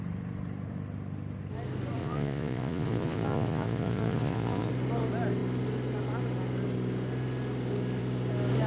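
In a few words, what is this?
engine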